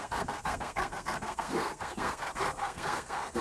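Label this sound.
cloth rubbing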